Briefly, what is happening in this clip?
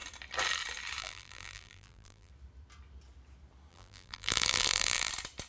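Manual chain hoist being hauled by its hand chain to raise a lathe bed.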